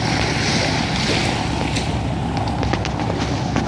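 Steady outdoor seaside background: wind on the microphone with a low rumble, and one sharp click about two and a half seconds in.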